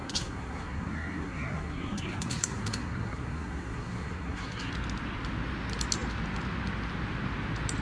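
A hand clicker clicks sharply a few times, a second or more apart, marking the dog's front paws on the stool. Birds chirp now and then over a low steady outdoor rumble.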